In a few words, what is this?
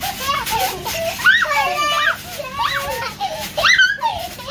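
children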